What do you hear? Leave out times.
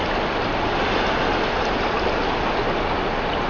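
Steady rush of flowing river water.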